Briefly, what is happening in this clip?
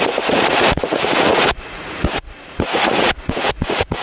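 Crackling static with sharp clicks and abrupt dropouts, cutting in and out irregularly over the steady cabin noise of a Cessna 150 in flight.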